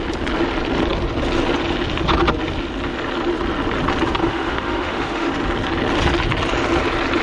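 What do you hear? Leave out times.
Mountain bike being ridden along a dirt track: wind rushing over the camera microphone and tyres rolling.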